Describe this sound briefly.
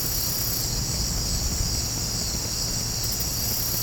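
Night insect chorus: a steady high trilling.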